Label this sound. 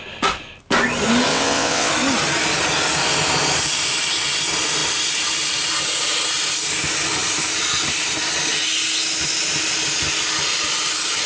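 vacuum cleaner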